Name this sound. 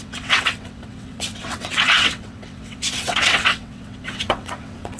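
paper pages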